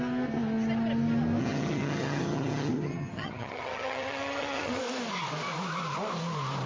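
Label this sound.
race car engine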